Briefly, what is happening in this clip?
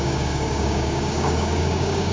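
Heavy diesel engine of a crane running steadily during a lift.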